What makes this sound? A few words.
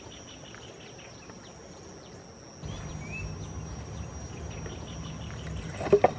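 insects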